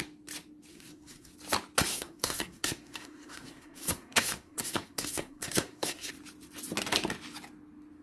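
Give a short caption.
A deck of oracle cards being shuffled by hand.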